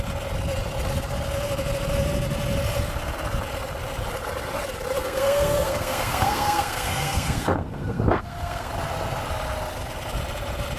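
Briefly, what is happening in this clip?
Electric dirt bike motor whining, its pitch gliding up and down with the throttle and holding steady for long stretches, over a constant low rumble.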